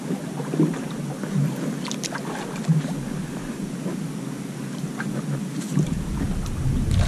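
Wind and water noise aboard a drifting fishing boat, with a few light ticks. A low wind rumble on the microphone comes in about five and a half seconds in.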